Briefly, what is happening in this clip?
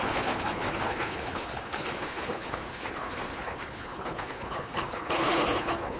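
Train cars rolling past on the rails.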